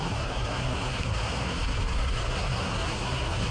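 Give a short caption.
River water pouring over low concrete weirs: a steady, continuous rushing. Wind buffets the microphone, adding an uneven low rumble.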